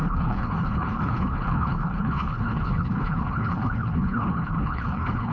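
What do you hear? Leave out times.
Can-Am Maverick X3 side-by-side's turbocharged three-cylinder engine running hard and steadily under race load, with a high whine over a low rumble.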